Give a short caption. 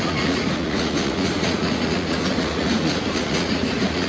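Covered hopper cars of a freight train rolling past, with the steady clatter of steel wheels on the rails.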